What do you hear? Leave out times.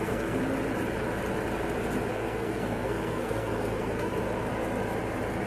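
Steady mechanical hum from a running motor, with several held tones.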